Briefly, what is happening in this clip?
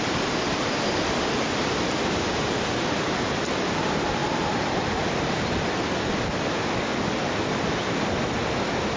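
Fast whitewater river, the Bhote Koshi, rushing steadily with no let-up.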